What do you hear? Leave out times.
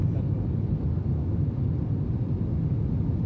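Airliner cabin noise heard from a window seat over the wing during the descent to land: a steady, unbroken low rumble of engines and airflow.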